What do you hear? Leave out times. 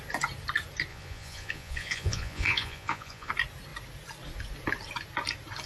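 A wooden spoon stirring a watery, soapy liquid in a stainless steel bowl: faint, irregular light clicks of the wood against the metal, with small splashes.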